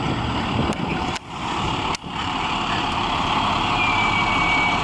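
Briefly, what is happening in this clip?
School bus engine running steadily as the bus approaches and stands idling at its stop.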